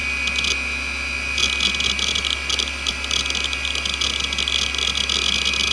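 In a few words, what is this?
hard drive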